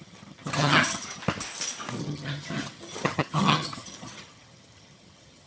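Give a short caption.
Cockapoo dog and puppy play-fighting: irregular bursts of playful growling and small whines, broken by short pauses.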